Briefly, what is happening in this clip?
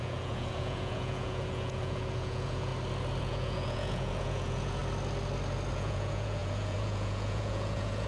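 Rice combine harvester's engine and threshing machinery running steadily under load as it drives through and cuts standing rice.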